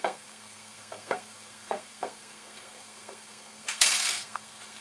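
Small hardware and parts being handled on a desk: a string of short, light clicks and clinks as pieces are picked up and set down, then a brief scrape about four seconds in.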